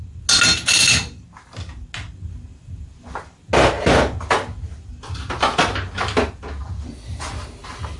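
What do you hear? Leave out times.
Irregular metallic clinks and knocks of a tool change on a milling machine: the fly cutter is taken out of the spindle and an end mill fitted, with wrenches clinking on the collet chuck. A short rush of noise comes first.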